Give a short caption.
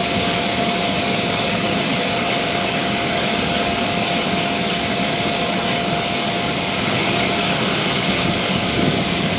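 Steady jet-turbine noise.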